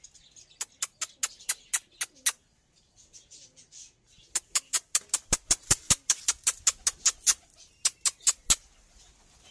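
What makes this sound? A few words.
pigeon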